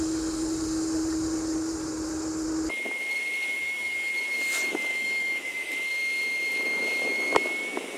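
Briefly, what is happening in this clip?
Ninebot Max G30 electric scooter's hub motor whining steadily under way, with tyre and wind noise.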